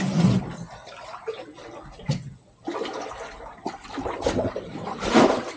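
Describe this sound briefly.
River water splashing and sloshing as a person works in it.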